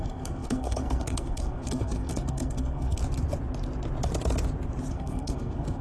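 Typing on a computer keyboard: a quick, uneven run of key clicks with short pauses.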